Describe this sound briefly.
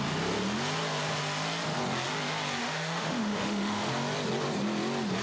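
A rock buggy's engine revving up and down in repeated throttle bursts as it climbs.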